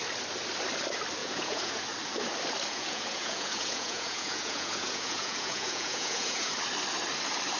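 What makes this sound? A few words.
stream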